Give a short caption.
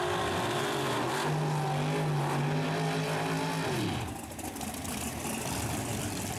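Dodge Dart drag car's engine revving up and held at high revs through a burnout.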